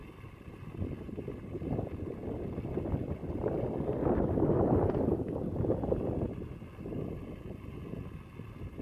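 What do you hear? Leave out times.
Wind buffeting the microphone in irregular gusts.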